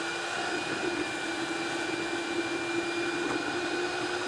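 DeWalt DCV517 cordless wet/dry vacuum running steadily, sucking water out of a pot through its hose. It makes a constant whine over a rushing of air and water.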